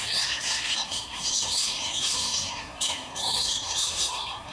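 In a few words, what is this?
birds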